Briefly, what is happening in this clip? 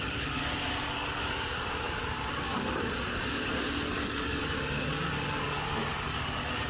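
John Deere 210G excavator's diesel engine running steadily.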